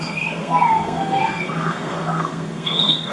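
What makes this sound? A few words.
dove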